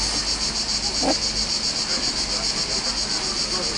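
Cicadas singing in a steady chorus, a fast even pulsing high buzz.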